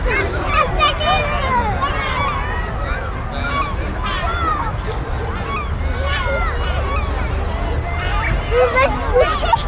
Le Touquet-Paris-Plage, France - Le Touquet - Plage
Le Touquet
Ambiance de plage un dimanche d'hiver ensoleillé